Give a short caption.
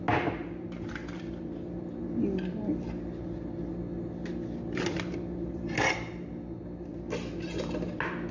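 Irregular clinks and knocks of a metal spoon against a stainless steel mixing bowl and a plate, a few of them sharper than the rest, over a steady low hum.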